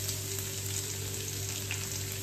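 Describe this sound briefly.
Chopped garlic frying in hot oil in a nonstick pan.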